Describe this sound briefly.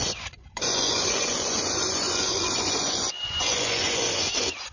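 Angle grinder cutting a notch in a clay roof tile to clear a solar roof hook, running in several passes with short pauses and a steady high whine.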